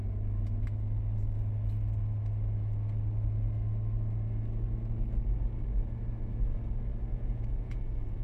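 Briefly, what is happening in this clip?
Car engine and road noise heard from inside the cabin of a moving car.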